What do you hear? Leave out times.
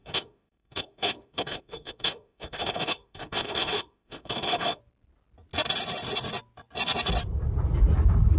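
Hand file rasping across the teeth of a rusty hand saw held in a vise, in a string of short strokes with silent gaps between them.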